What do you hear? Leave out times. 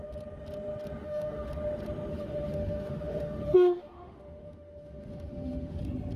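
A train arriving at a station platform.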